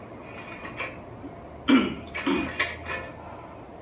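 Light metallic clinking of bicycle parts and tools while a mountain-bike frame is worked on by hand, with two louder short sounds about two seconds in, the first the loudest.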